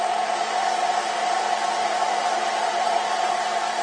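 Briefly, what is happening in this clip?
Handheld hair dryer switched on and running steadily, a constant tone over its blowing air, drying freshly brushed acrylic paint.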